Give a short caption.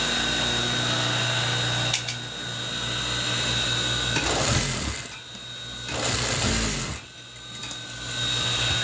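Electric sewing machine stitching through navy woven fabric.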